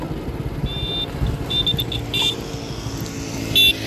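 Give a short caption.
Hero single-cylinder commuter motorcycle engine running while riding, with wind noise on the microphone.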